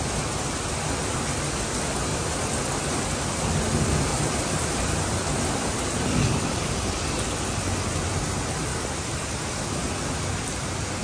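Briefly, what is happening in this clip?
Heavy rain pouring steadily in a thunderstorm.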